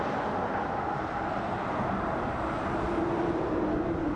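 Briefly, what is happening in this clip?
Heavy traffic on a dual carriageway: lorries and cars passing with diesel engine hum over continuous tyre and road noise.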